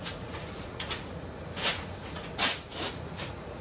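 Sheets of paper being handled on a table: a series of short rustles and flaps, the two loudest a little under a second apart around the middle.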